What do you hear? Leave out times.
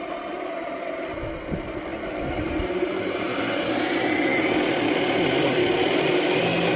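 A 1/10 scale RC crawler's motor and drivetrain running as it crawls up a loose dirt slope.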